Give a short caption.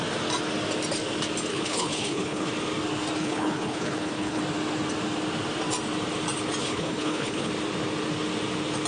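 Steel ladle clinking now and then against steel pots and a strainer as boiled sweet corn kernels are scooped and stirred, over a steady background din with a constant low hum.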